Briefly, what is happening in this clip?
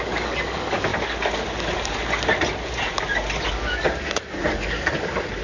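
Heavy diesel earthmoving machinery running, with stones knocking and clattering as rock is dumped and pushed.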